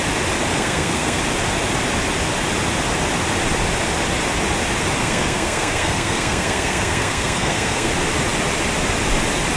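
Mountain stream rushing steadily, an even wash of water noise.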